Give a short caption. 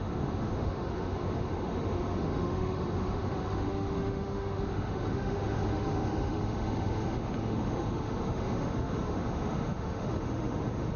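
Steady wind rush over an action camera on a moving road vehicle, with an engine note whose pitch slowly rises and falls with speed.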